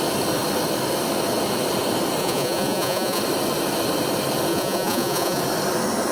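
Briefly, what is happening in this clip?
Hand-held gas torch burning with a steady hiss, heating brass parts on a fire brick for soldering.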